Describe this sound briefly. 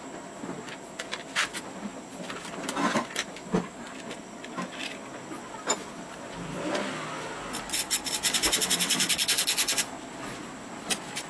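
Bicycle parts and hand tools being handled and fitted: scattered metal clicks, knocks and rubbing.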